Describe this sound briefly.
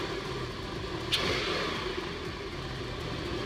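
Lamborghini Murciélago V12 engine running steadily.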